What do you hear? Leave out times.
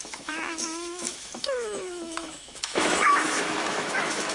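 A mogwai's high, cooing creature voice: short chirps, a wavering held note and a long falling call.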